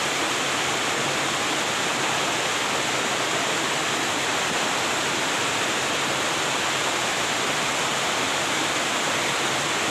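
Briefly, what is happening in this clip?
Waterfall cascading down a stepped rock face: a steady, unbroken rush of falling water.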